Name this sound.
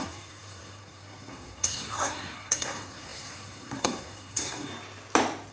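spatula in pan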